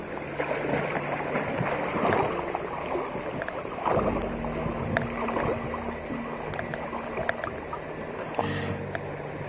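Shallow river water lapping and splashing close by, uneven, with two louder spells of splashing.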